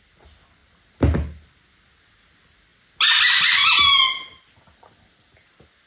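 Squeaky dog toy squeezed in the hand: a short squeak about a second in, then a longer, high squeak lasting over a second that drops in pitch as it ends.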